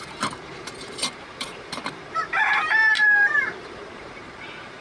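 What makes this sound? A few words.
rooster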